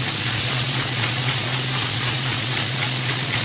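Chef's knife chopping tomato and herbs on a plastic chopping board: faint, irregular taps of the blade against the board, over a steady hiss and low hum.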